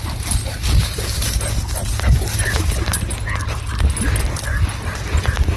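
Weimaraner puppies moving over sand and through dune grass: scuffing footsteps, rustling and small clicks, with a few short, faint puppy whimpers.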